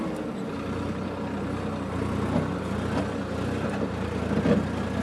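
Tractor's diesel engine running steadily under load while pulling a reversible plough through the soil, with a few knocks from the implement, the loudest near the end.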